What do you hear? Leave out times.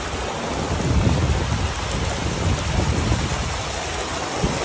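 Muddy floodwater rushing across a road in a steady noisy wash, with deep rumbles swelling and fading.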